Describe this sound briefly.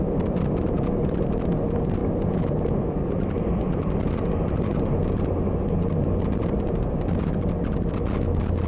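Bus engine and tyre noise heard from inside the cabin.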